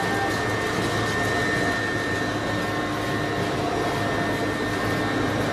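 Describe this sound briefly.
Motor-driven flywheel rig spinning a generator's alternator, running with a steady whirring noise and a high whine.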